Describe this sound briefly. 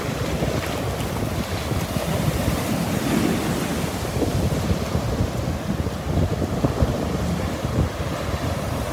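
Gulf of Mexico surf breaking and washing up the beach, with wind buffeting the phone's microphone in gusts.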